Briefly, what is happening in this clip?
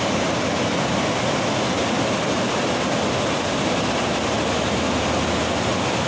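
Muddy floodwater rushing through a concrete-lined wadi channel in a steady, turbulent torrent after thunderstorm rain.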